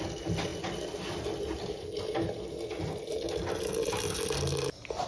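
Water poured from an electric kettle into a glass teapot through a metal mesh tea infuser, running steadily and stopping abruptly near the end.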